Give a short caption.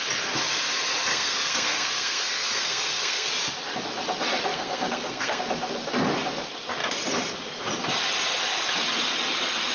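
Automated filling and capping line for plastic oil jugs running: a steady hissing machine noise with conveyor rattle that shifts abruptly several times.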